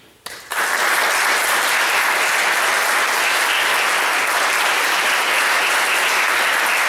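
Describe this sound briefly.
Audience applauding.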